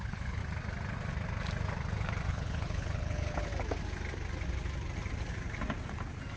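Off-road 4x4's engine rumbling steadily at low revs as the vehicle crawls past at walking pace.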